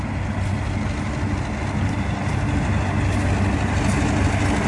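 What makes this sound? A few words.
diesel locomotive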